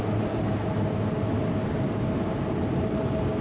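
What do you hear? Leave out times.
Steady hum of an SBB double-deck electric train, a constant mid-pitched tone over a low drone.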